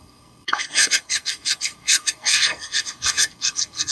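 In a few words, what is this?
cloth wiping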